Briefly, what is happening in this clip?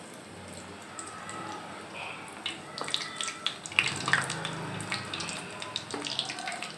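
Gulab jamun dough balls deep-frying in hot oil.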